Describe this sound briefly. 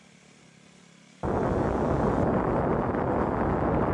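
A faint steady background hum.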